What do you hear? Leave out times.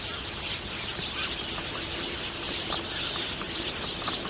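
Lakeside ambience: a steady, faint din of many distant birds calling.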